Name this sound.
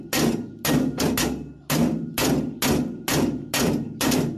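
hammer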